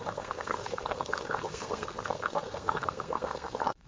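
Stew boiling hard in a pot: a dense, irregular run of small bubbles popping, which cuts off abruptly near the end.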